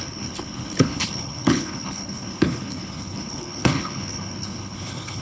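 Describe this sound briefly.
A basketball bouncing on a concrete driveway.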